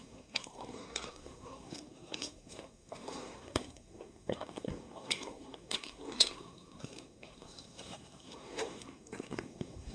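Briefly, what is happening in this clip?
Close-miked chewing and biting of thin-crust chicken pizza, the crisp crust crunching between the teeth in many irregular cracks.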